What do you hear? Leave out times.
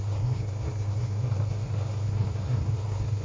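Steady low hum.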